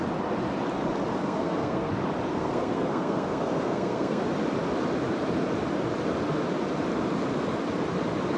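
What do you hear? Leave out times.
Shallow mountain stream rushing steadily over boulders and a cobble riffle, one constant, even rush of water.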